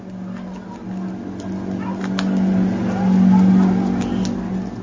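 Small screwdriver turning screws out of a plastic speaker housing: a few light clicks and scrapes over a steady low hum that swells about three seconds in.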